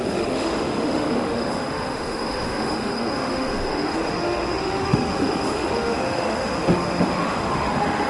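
Stuttgart Stadtbahn (U-Bahn) light-rail train running into an underground station platform. Its steady rumble carries a thin, high, steady wheel squeal.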